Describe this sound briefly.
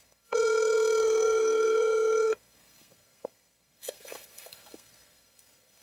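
Telephone ringback tone on an outgoing call.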